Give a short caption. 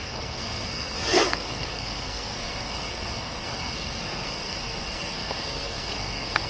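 Steady, high chorus of evening insects.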